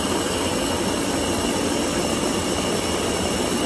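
Ninja blender motor running steadily under load, blending a thick batter of oats, eggs and almond milk for banana oat pancakes.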